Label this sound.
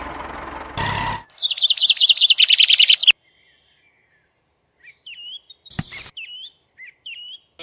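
bird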